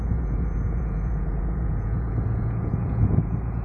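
Fishing boat's engine running steadily under way: an even, low drone.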